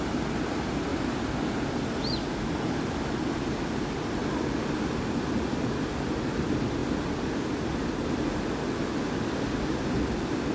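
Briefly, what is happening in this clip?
Muddy floodwater from a flash flood (huayco) rushing down a concrete channel, a loud, steady rush of water.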